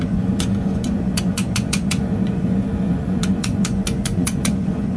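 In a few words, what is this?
blacksmith hammer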